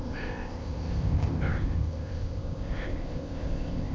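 Mercedes-Benz Sprinter 6x6 van's engine and drivetrain running with a steady low rumble, heard from inside the cab while it drives over a snow-covered track.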